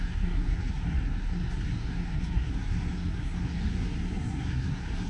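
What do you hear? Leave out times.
Busy city street traffic: cars driving past at an intersection.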